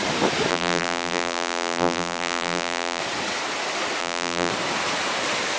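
Baltic Sea surf breaking steadily on a sandy beach, with gusty wind rushing over the microphone.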